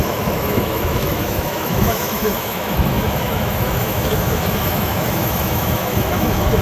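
Steady, loud rumble and hiss of aircraft noise beside a parked airliner on the apron, with people talking in the background.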